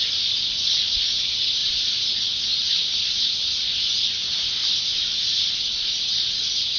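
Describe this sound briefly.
A dense dawn chorus of many birds chirping at once: a continuous, high-pitched chatter of countless overlapping calls with no pause.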